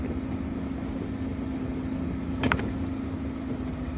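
Volvo truck's diesel engine running steadily at low speed, heard from inside the cab as a low rumble with a constant hum. A brief sharp click comes about two and a half seconds in.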